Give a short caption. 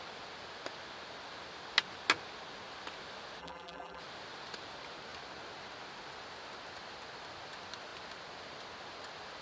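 Steady rushing hiss of drizzling rain and running water. Scattered light clicks of chopsticks and metal cookware.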